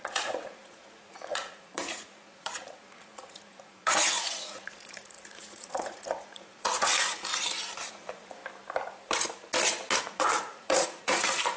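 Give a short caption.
Metal spoon clinking and scraping against a metal tray while stirring and scooping out cut cucumber and carrot pickle, in quick irregular strokes.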